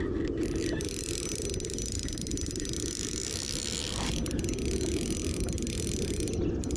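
Fishing reel's drag ratcheting as a hooked fish runs and pulls line off the spool, with a quicker run of clicks near the end. A steady low rumble sits underneath.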